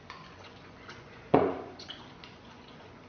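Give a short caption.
A glass of ice water set down on a wooden table.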